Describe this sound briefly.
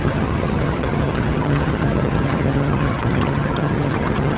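Steady rain falling, with many scattered drops ticking sharply close by.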